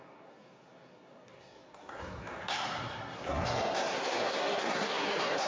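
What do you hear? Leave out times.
Table tennis rally: after a quiet spell.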